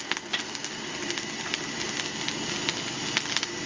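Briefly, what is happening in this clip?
Blacksmith's coal forge fire burning with a steady rush of air, the coals crackling and popping many times.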